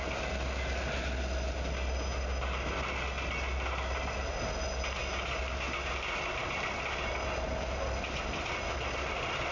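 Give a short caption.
A BNSF freight train passes.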